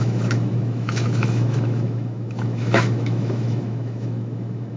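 Paper swatch cards handled and set down on a tabletop: a few short papery rustles and taps, the sharpest about two and a half seconds in, over a steady low hum.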